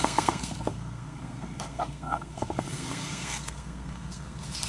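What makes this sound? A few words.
marker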